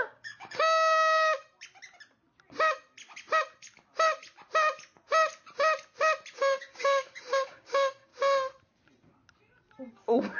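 Squeaky toy squeezed over and over, each squeak at the same steady pitch. Two longer squeaks come first, then a quick run of about a dozen short squeaks at an even pace.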